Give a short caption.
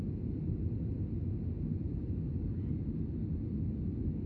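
Steady cabin noise of an Airbus A320-family jet airliner in flight, heard from a window seat: the constant low rumble of the turbofan engines and the airflow over the fuselage, with a faint steady hum.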